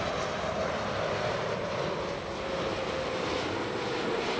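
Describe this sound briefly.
Boeing 747-8F freighter on final approach, passing low overhead with its four GEnx jet engines running at a loud, steady level. The engines' whine holds level.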